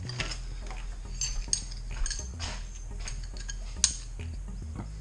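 Small metal hardware (steel brackets and bolts) being handled, giving a string of irregular light clinks and taps, the sharpest about one and a half and three and a half seconds in, over a steady low hum.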